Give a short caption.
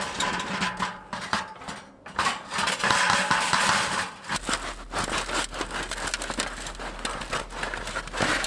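Thin metal panels of a folding Ovill fire pit clattering and clinking against each other as it is collapsed and pushed into its fabric carry case.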